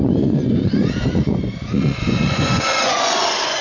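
Electric radio-controlled car on a 4S battery driven at full throttle, its motor whine rising and then falling in pitch as it speeds past, over a low rushing noise that dies away about three seconds in.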